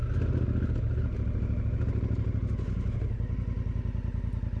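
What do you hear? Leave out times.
Honda Africa Twin Adventure Sports' parallel-twin engine running steadily while the bike is ridden, with scattered clatter and knocks from the machine on the track.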